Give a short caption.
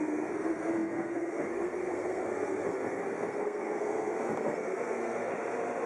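Seibu New 101 series electric train accelerating, its traction motor whine rising steadily in pitch over the rumble of the wheels.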